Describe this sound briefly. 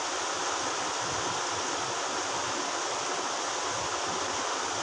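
Fast stream rushing over boulders below a small waterfall: a steady, even rush of white water.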